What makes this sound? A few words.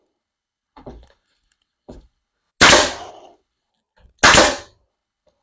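impacts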